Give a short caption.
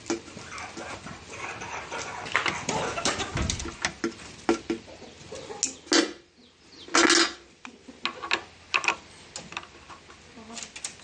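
Metal drill press feed handles being threaded by hand into the feed hub.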